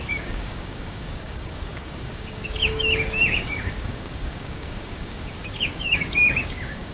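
A small songbird repeats a short phrase of quick, falling, warbled notes three times, about three seconds apart, over a steady background hiss.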